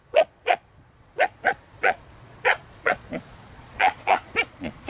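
Siberian husky giving about fifteen short, high-pitched barks and yips in quick succession, often in pairs, at a hedgehog on the ground.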